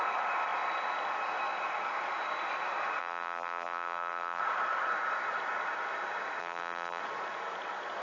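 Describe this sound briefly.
Model train rolling along the layout track: a steady running noise of wheels on rail and locomotive motors.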